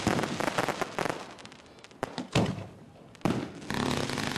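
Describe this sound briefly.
Aerial fireworks display going off in a dense barrage: many sharp bangs of bursting shells overlapping with crackling, with only brief lulls between volleys.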